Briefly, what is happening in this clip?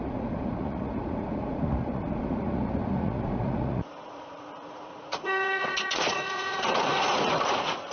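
Steady road and engine noise inside a car from a dash cam. After a cut, a car horn blares, several loud bangs follow.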